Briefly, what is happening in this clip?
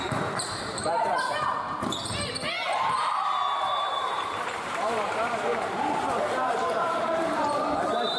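Volleyball being served and struck during rallies, the hits of the ball echoing in a large hall, with voices of players and spectators throughout.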